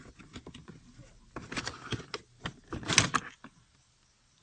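Rustling and clattering of pressure-washer parts being pulled out of a cardboard box by hand: plastic knocking against cardboard and the coiled rubber hose being lifted out. A quick run of knocks and rustles a little past halfway is the loudest, then it goes quiet near the end.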